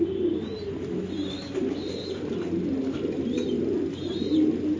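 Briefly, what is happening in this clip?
Many domestic fancy pigeons cooing at once in a loft, a dense, continuous chorus of overlapping low coos.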